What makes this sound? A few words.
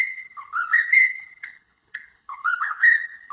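cockatiel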